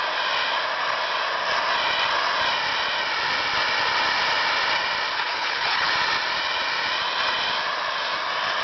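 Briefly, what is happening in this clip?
Sandblaster nozzle blasting abrasive grit with compressed air to strip paint from a steel locomotive cab: a loud, steady, jet-like hiss, with faint steady whistling tones running through it.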